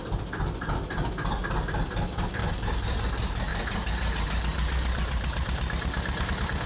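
Zetor 25 tractor's two-cylinder diesel engine running as the tractor drives off, with a slow, regular beat that quickens about three seconds in.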